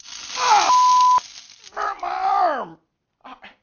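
A loud crackling electric-zap hiss as a man yells out, shocked by the appliance he has grabbed. A short steady beep cuts off sharply about one and a half seconds in, then the man lets out a falling groan.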